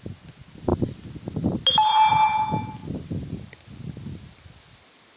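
A bright metallic ding, struck twice in quick succession about two seconds in and ringing out for about a second. Underneath are low rustling noises and a faint steady high chirring of insects.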